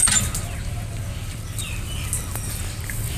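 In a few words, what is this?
goat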